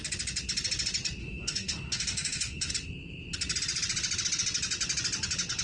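Eurasian tree sparrow singing a rapid, high chattering trill in several short bursts, then one long unbroken burst of about two seconds near the end.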